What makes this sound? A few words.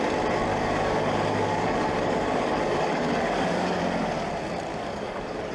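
tractor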